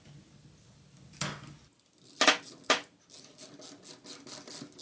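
Worm-drive hose clamp on a rubber collar being tightened with a screwdriver: a few separate clicks, then a steady run of short clicks about four a second from the screw working through the band.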